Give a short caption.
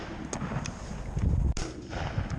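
Shotgun shots during a driven game shoot.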